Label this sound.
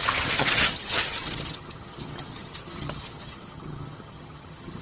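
plastic bag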